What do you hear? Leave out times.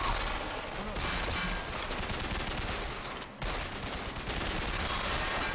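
Sustained rapid gunfire from several guns in a shootout, shots overlapping one another.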